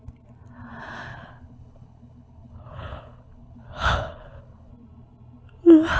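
A woman breathing slowly and softly, close to the microphone: three breaths about a second, three and four seconds in, the third the loudest, over a faint steady background hum. The breathing is sleepy, as if she is drifting off to sleep.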